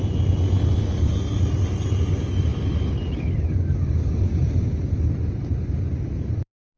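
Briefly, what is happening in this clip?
Wind rumbling on the microphone over the wash of surf.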